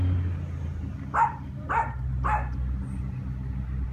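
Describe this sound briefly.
Small terrier puppies giving short, sharp yips and barks now and then.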